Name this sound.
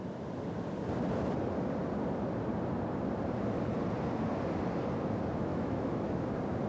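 rushing noise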